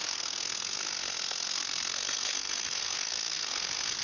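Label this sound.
sea ice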